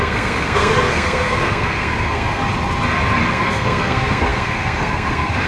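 Steady rumbling background din from the building's plumbing system, heard as a constant low rumble with a faint hum. The lecturer puts it down to water going through the system.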